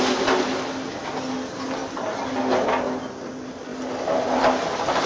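Volvo EC750E high-reach demolition excavator running with a steady hum while its demolition shears crush and pull down brick masonry and steel beams. Brick and rubble crash down in several bursts, the biggest about four and a half seconds in with a sharp crack.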